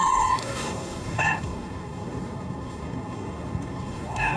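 Cat meowing three times, each meow rising and falling in pitch: a longer meow at the start, a short one about one and a half seconds in, and another near the end.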